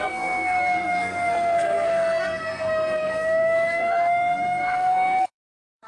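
Emergency vehicle siren holding one loud tone that slides slowly down in pitch for about three seconds and then back up, over the chatter of a crowd; it cuts off suddenly shortly before the end.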